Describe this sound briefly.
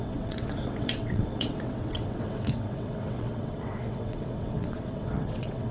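A small child chewing and smacking her lips over a piece of apple cake.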